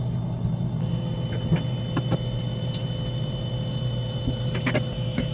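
A metal spoon scrapes and taps against a cooked kabocha squash as its seeds are scooped out, making a few soft clicks. The loudest click comes about four and a half seconds in, over a steady low hum.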